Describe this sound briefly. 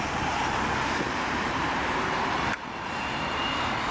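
Road traffic.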